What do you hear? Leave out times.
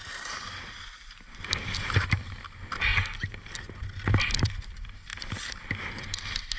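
Skis scraping down a hard, icy piste with a steady wind rumble on a helmet-mounted camera.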